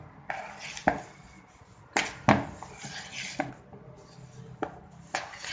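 A spoon knocking and scraping against a mixing bowl as thick dough is stirred and worked by hand: scattered irregular clicks and knocks, the loudest about two and a half seconds in.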